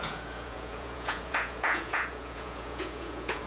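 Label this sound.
knocks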